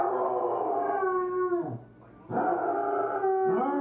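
A basset hound howling: two long howls with a half-second break between them. The first falls in pitch as it trails off.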